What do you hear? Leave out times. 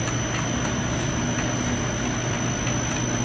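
Round sling manufacturing machinery running.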